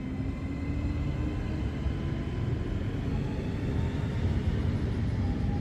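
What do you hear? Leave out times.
Hitachi Rock ETR421 double-deck electric train pulling out and running past: its traction motors whine in a rising pitch as it gathers speed over a rumble of wheels on rail.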